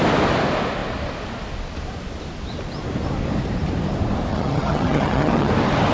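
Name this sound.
ocean waves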